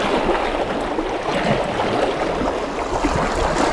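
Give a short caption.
Sea water washing against shoreline rocks, a steady rushing of water.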